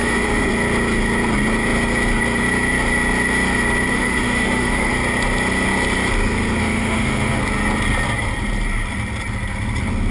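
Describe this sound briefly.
Can-Am ATV engine running while ridden over rock.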